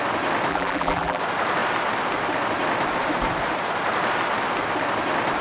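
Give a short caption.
Steady rain, a dense even patter with no break.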